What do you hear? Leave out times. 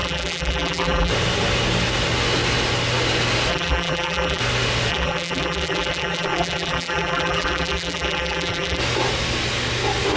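Steady hiss, with a few faint, scattered clicks from a Siberian chipmunk gnawing an almond.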